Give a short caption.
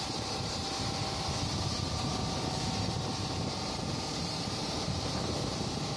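Portal-type touchless car wash machine running as its gantry travels along a foam-covered car: a loud, steady rushing noise of machine and water with a faint whine of several steady tones.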